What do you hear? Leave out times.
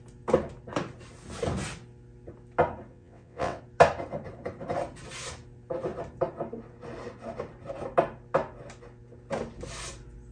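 Hand scraper drawn over the wooden side of an old machinist's chest, scraping off the old gummy finish before sanding: a long series of short, irregular scraping strokes, some in quick runs.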